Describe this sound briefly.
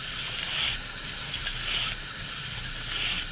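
Car engine idling steadily, heard inside the cabin, while the steering wheel is turned from lock to lock to circulate fresh power-steering fluid.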